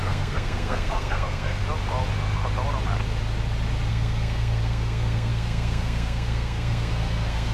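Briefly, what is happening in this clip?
Piper PA-28 light aircraft's piston engine and propeller droning steadily, heard inside the cockpit in cruise flight.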